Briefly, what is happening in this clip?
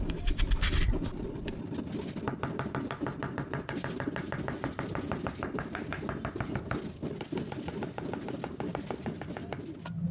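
A small knife scraping the peel off a taro root.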